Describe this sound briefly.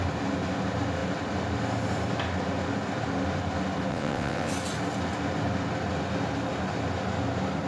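Cumin seeds frying in hot oil in a pan on a gas stove.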